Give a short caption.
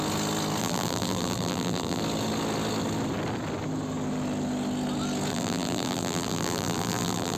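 Mahindra 275 DI tractor's three-cylinder diesel engine running steadily and loudly while driving at road speed, heard from the driver's seat.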